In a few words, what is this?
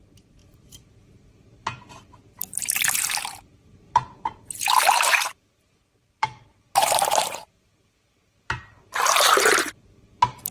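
liquid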